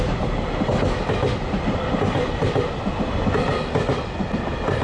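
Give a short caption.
Freight train's container flat wagons rolling past close by, their wheels clacking repeatedly over rail joints over a low rumble.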